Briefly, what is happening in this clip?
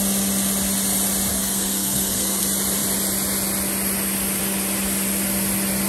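Giraffe Tools Grandfalls electric pressure washer running steadily, its motor-driven pump giving a constant hum under the hiss of the water jet as it rinses soap foam off the car's panels.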